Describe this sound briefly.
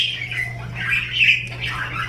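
Budgerigars chattering and squawking in short, busy calls, in two spells.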